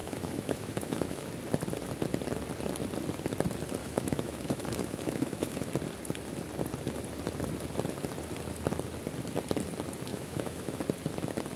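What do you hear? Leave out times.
Heavy rain falling steadily onto a lake's surface and the lakeside edge: a dense, even hiss flecked with countless small drop ticks.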